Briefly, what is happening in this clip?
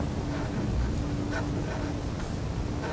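Pencil writing on paper: faint, irregular scratching strokes.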